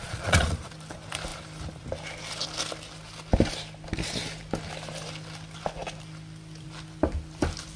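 Loose leaf lettuce rustling and crinkling as it is tipped out of a colander into a glass dish and handled, with a few soft knocks along the way.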